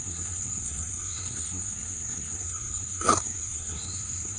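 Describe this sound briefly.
Steady high-pitched insect drone.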